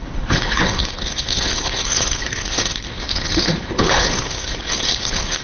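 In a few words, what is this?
plastic bag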